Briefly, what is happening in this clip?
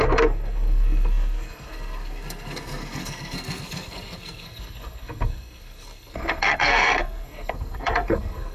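Quarter midget race car's small single-cylinder engine running hard, heard from an onboard camera on the car.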